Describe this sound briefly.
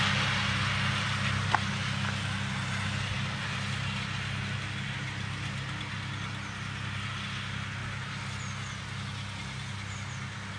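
Tractor engine running steadily under load while its mower cuts grass, slowly fading as the tractor moves away.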